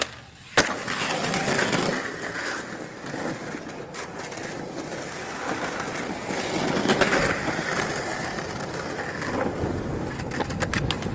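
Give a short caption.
Skateboard wheels rolling over rough asphalt in long runs, broken by a handful of sharp wooden clacks as the board's tail pops and the board slaps down on the pavement.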